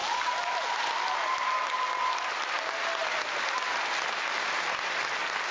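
Audience applauding, a dense steady clatter of many hands clapping, with one long high call from someone in the crowd during the first two seconds.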